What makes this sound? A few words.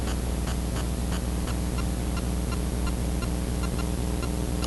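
ticking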